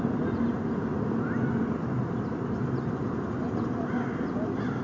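Steady outdoor background noise, a low even rumble with faint distant voices and a few short high chirps.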